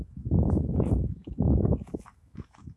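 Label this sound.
footsteps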